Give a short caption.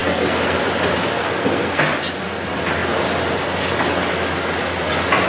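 Hitachi 870 XXL long-reach demolition excavator running steadily with a low engine drone, while concrete rubble knocks and clatters as it breaks and falls.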